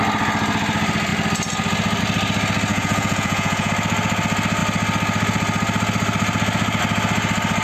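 A 17 hp Bright air-cooled petrol engine on a homemade mini tractor running steadily with an even beat.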